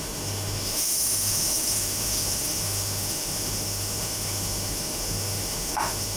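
Batter-coated banana slice going into hot oil in a small pan: the frying sizzle surges about half a second in, then settles to a steady sizzle. A single short click near the end.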